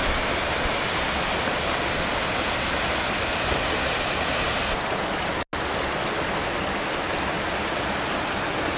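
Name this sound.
stream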